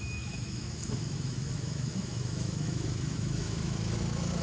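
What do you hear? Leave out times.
A motor vehicle engine running in the background.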